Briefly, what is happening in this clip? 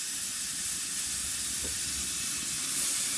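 Miniature steam locomotive pulling away.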